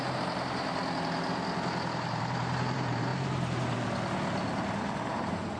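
Diesel engine of a conventional semi-truck tractor unit running as the truck drives slowly past. Its low engine note weakens about three and a half seconds in as the truck pulls away.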